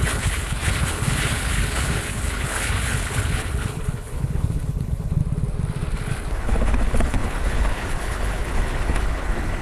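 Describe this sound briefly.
Electric trike with three hub motors riding fast over packed snow: wind buffeting the microphone and tyre noise on the snow, with no engine sound.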